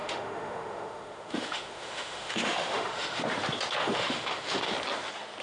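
A sharp knock about two seconds in, then an irregular run of clicks and taps for about three seconds, like hard-soled footsteps and objects being handled.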